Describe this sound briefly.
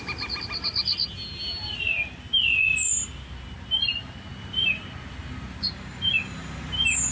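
Small birds chirping: short, sharp notes and quick downward-sliding calls repeated throughout, over steady low background noise.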